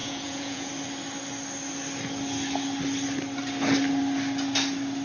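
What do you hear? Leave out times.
Steady hum and hiss of a TIG welding setup on stainless pipe.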